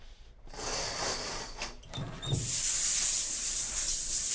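A shower is turned on: a short rush of noise about a second in, then a steady hiss of spraying water that starts suddenly about two and a half seconds in.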